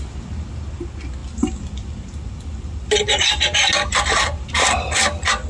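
Close rustling and rubbing from handling: a couple of faint clicks, then about three seconds in a run of short scraping, rustling strokes.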